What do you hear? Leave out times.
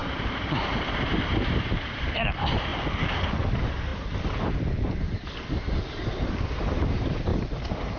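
Wind buffeting an action camera's microphone over the rolling and rattling of a freeride mountain bike descending a trail at speed. The noise is steady.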